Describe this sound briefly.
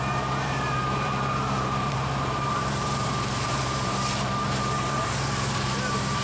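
A fire engine runs steadily with a low, even hum while its hose line flows water onto a car fire.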